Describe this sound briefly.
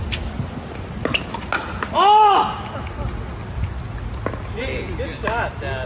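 Pickleball rally: paddles striking a hard plastic pickleball with sharp pops, at irregular intervals, along with the ball bouncing on the court.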